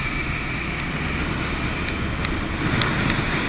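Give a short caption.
Wind rushing over a helmet-mounted camera's microphone on a moving motorcycle, over the low running of a 2011 Honda VFR800's V4 engine.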